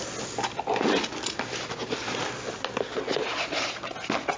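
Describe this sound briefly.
A plastic bag of bell housing bolts crinkling as it is handled and pulled out of a small cardboard box, with scattered light clicks and taps from the box and bolts.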